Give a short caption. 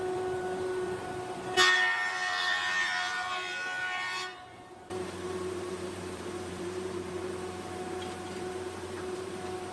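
Industrial thickness planer running with a steady hum.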